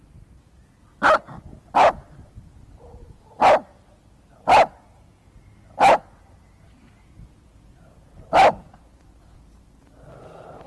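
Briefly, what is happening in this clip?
Shih Tzu barking at the person filming it.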